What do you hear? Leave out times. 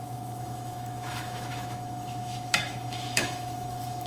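Oil in an electric skillet sizzling faintly as pieces of fry bread are turned and lifted with metal tongs.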